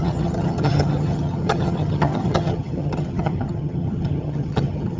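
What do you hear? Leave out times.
Domestic electric sewing machine stitching fabric binding tape: a steady motor hum with scattered clicks from the needle and feed.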